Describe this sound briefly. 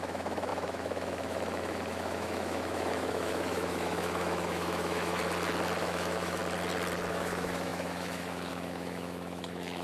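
A steady engine drone from a passing craft.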